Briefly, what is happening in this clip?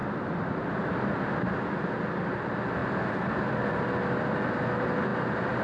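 Korail Class 351000 electric train running through a tunnel, heard from inside the car: a loud, steady rumble of wheels on rail.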